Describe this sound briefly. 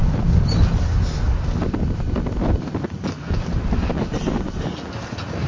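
Wind gusting on the microphone, swelling and fading.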